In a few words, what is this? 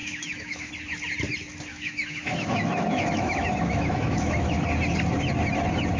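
chicken flock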